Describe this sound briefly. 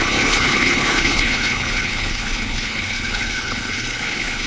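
ATV engine running as the quad climbs a rocky dirt trail, its note rising and falling with the throttle, with a steady high whine alongside.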